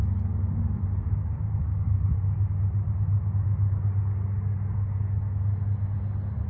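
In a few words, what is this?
engine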